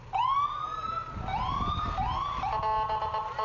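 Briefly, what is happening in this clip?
Ambulance siren giving several short rising-and-falling whoops.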